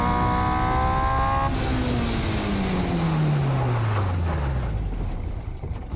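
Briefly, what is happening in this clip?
Reliant 750cc four-cylinder engine of a small sports racing car, driven hard at speed. Its revs climb, drop and climb again many times.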